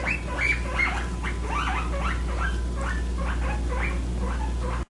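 Guinea pig squeaking in a quick series of short calls, about three a second, fading toward the end.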